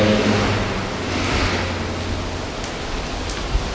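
A steady low hum with soft rustling swells near the start and again at about one and a half seconds.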